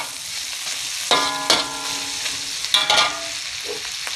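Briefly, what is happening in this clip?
Metal spatula striking and scraping a steel wok, each clang ringing, over the steady sizzle of nasi goreng frying.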